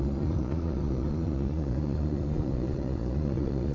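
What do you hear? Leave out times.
Jet airliner cabin noise heard from a window seat.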